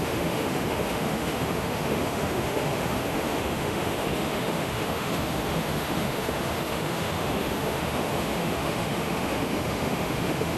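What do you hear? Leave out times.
Rain-swollen creek rushing fast over rocks and through its channel, a steady, even sound of flowing water.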